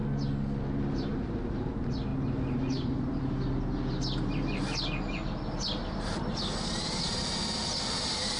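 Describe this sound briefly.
Cordless drill-driver running, with a steady motor hum that shifts in pitch as the load changes, driving the screw of a stainless hose clamp to tighten it onto a hose stub.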